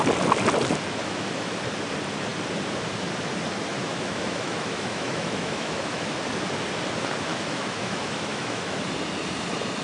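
Thermal spring water gushing and bubbling over stones. After about a second and a half it cuts off suddenly, and a quieter, steady hiss of flowing water takes over.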